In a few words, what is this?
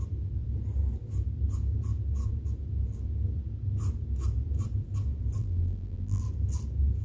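safety razor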